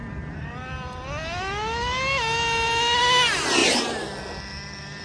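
Traxxas TRX 3.3 nitro engine of a Slayer Pro RC truck accelerating hard during its break-in run, the pitch rising steadily, dropping once about two seconds in as the two-speed transmission shifts up, then climbing again. The truck passes close by about three and a half seconds in with a brief rush of noise, and the engine pitch falls away as it goes past.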